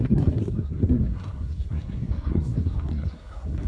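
Irregular knocking footsteps with wind rumbling on the microphone and faint voices in the background.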